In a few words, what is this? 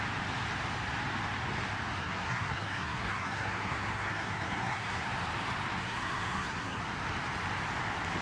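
jet engine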